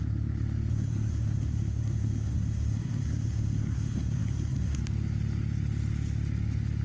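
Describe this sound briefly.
An engine idling steadily with a low drone.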